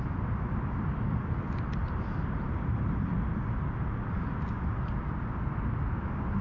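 Steady low outdoor rumble with a few faint ticks.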